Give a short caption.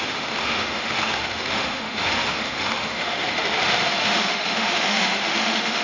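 Drill press running and a twist drill cutting into a thick-walled metal cylinder.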